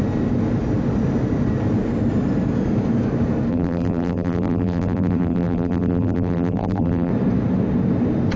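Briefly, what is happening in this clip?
Inside the cabin of an Airbus A340-300 on final approach: the steady roar of its CFM56 engines and the rushing airflow.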